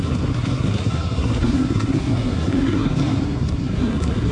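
Four-wheel-drive vehicle's engine running steadily on a dirt track, with faint clicks and rattles over it.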